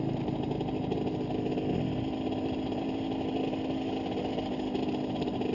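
Dirt bike engine running steadily at low speed while the bike rolls along a dirt track, its note shifting slightly about one and a half seconds in.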